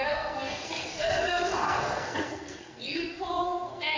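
A woman talking, with no other sound standing out from her voice.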